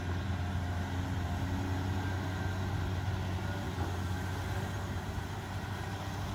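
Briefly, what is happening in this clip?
Caterpillar tracked excavator's diesel engine running steadily under load while the bucket digs mud from a pond.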